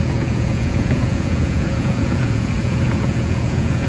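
Small engine of a diesel-outline miniature railway locomotive running steadily as the train moves along, a low even drone.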